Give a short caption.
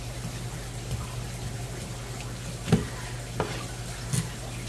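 Tap water running steadily onto a plastic cutting board over a low steady hum, with scattered knocks of the knife and fish against the board.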